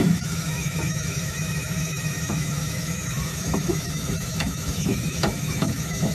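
Miniature steam locomotive standing with steam hissing steadily, with a sharp knock just after the start and a few light clicks.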